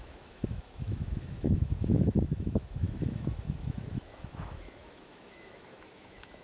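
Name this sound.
wind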